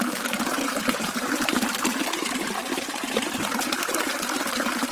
Soundscapes > Nature
Small Stream Small Waterfall
creek, Water, river, waterfall, stream, waterstream